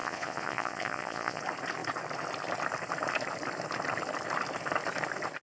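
Stainless steel pot of fish broth at a rolling boil, a dense crackle of bubbles popping; the sound cuts off abruptly near the end.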